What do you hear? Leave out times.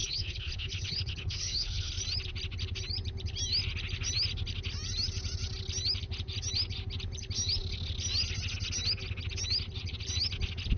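Bird-lure (pikat) recording of many small songbirds chirping and twittering densely without pause.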